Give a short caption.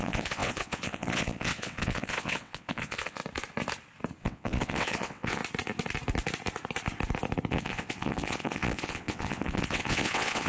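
A 10,000-wala string of firecrackers (saravedi) going off in a rapid, continuous barrage of bangs.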